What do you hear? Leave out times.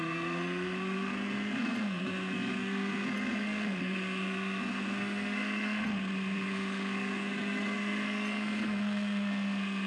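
Sport motorcycle engine pulling hard through the gears.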